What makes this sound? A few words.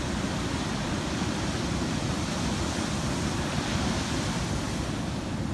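ocean surf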